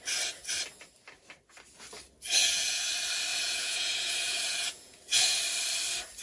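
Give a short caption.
Eastwood DIY powder coating gun spraying powder onto the part: compressed air hissing out of the gun in bursts, with a few short puffs.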